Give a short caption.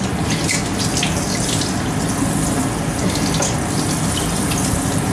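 Gas stove burner running under an empty frying pan as it heats.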